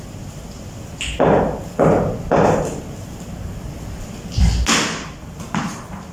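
A ball knocking on a hard tiled floor three times in quick succession, then a cricket bat striking the ball with a sharp crack, followed by a smaller knock; each hit echoes in the bare room.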